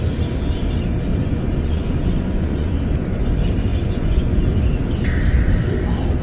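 Outdoor background noise by a pond: a steady low rumble with faint bird calls over it.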